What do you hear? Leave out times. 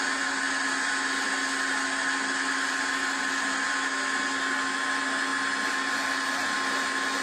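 A motor-driven fan whirring steadily with a constant hum.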